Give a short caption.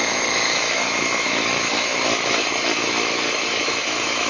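Fixnow 500E cordless pressure washer running: the battery-powered pump's steady whine over the hiss of its water jet spraying.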